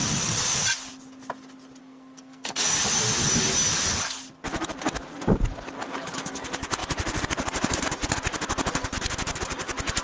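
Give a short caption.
Sheet-metal shop work on aluminum panels.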